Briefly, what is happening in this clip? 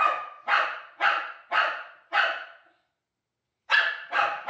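Dog barking from inside a plastic travel crate.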